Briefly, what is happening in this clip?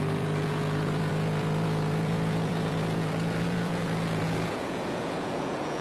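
Kawasaki Teryx 750 UTV's V-twin engine pulling under throttle, its note rising slowly, over heavy wind and tyre noise.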